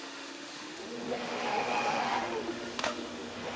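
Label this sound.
boat engine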